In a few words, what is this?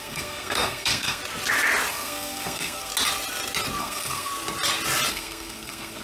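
stirring food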